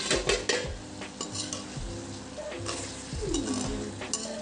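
A perforated metal spoon stirring and scraping through fish in tomato gravy in a hammered metal kadai, with the gravy sizzling underneath. A quick cluster of scrapes comes in the first second, then slower, scattered strokes.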